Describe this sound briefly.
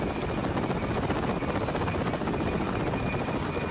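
Steady freeway road and wind noise from a moving car running alongside the Santa Fe 3751, a 4-8-4 steam locomotive.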